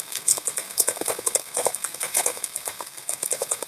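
Typing on a computer keyboard: a quick, irregular run of faint keystrokes.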